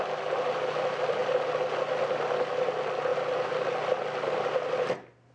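Food processor running with its blade attachment, mixing eggs and heavy cream: a steady motor hum that cuts off about four and a half seconds in.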